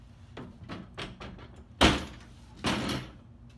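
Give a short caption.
Metal clanks, knocks and scrapes as the inside of a Weber SmokeFire pellet grill is cleaned out, irregular and sharp.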